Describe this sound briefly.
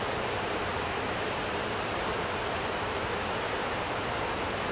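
Shallow river water rushing steadily over a sloping stone ledge, a continuous even rush.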